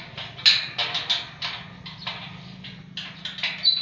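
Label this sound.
metal clicking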